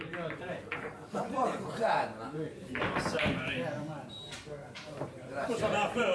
Viale Rimembranza, Sestri Levante GE, Italie - Bocette in fishermen house
Every day, retired fishermen go to the Fishermens House to play Bocette. The men throw billiard balls on the billiard table, while interpreting each other in a regional dialect. Tous les jours, les pêcheurs retraités se rendent à la Maison des pêcheurs pour jouer au bocette. Les hommes lancent des boules de billard sur le billard, tout en sinterpelant les uns les autres dans un dialecte régional.